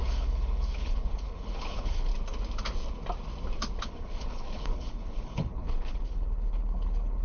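Road noise inside a Ford Transit camper van's cab while driving: a steady low rumble, with a few sharp clicks and creaks from the cabin about two and a half to four and a half seconds in.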